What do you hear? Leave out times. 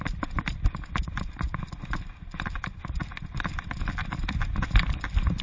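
A GoPro strapped to a running dog's harness, knocking and rattling in a dense clatter over wind rumble on the microphone.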